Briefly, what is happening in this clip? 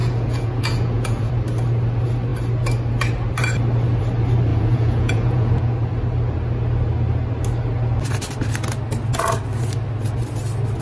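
Kitchen handling sounds: scattered clicks, clinks and knocks of a glass bowl and utensils.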